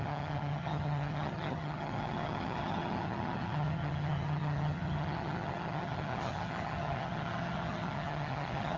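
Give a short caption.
Diesel engine of an American long-nose truck with open exhaust stacks, pulling away and running through its gears, with a faint whine that slowly rises in pitch.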